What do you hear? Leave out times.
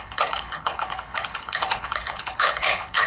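Small plastic parts and screws of a 1:16 scale radio-controlled toy tractor being handled during disassembly.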